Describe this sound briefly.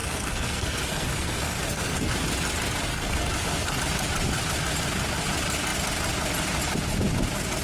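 Several vintage farm tractor engines running together as a line of old tractors drives past, a steady mix of engine chugging and exhaust noise.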